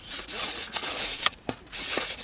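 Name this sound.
fish splash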